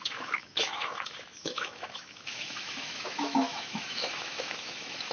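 A hand squelching raw chicken pieces through a wet spice marinade in a metal bowl, a series of short wet squishes. About two seconds in, it changes to the even hiss of chicken frying in hot oil, with light clicks.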